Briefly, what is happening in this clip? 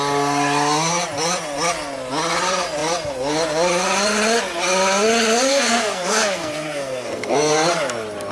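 Two-stroke petrol engine of a large-scale radio-controlled off-road buggy, revving up and down over and over as it is driven around a dirt track.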